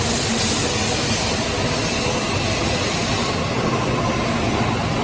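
N700-series Shinkansen train pulling out of the station under power, its cars passing close by with a steady, loud rush of wheel and motor noise. The high hiss eases off in the second half as the train draws away.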